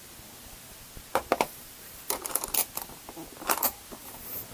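Hard clarinet case being closed by hand: a few groups of light knocks and clicks from the lid and its metal catches, the sharpest click about four seconds in as the lid comes shut.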